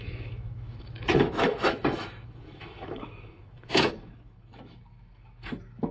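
Grass catcher bag and its metal frame being fitted back onto the side discharge of an Exmark Turf Tracer walk-behind mower: a rattling clatter of several knocks a little over a second in, one sharp knock at about four seconds as it seats, then two light clicks near the end as the mounting pin is handled.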